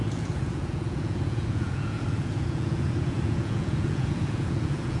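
Steady low rumble of background noise with no distinct events.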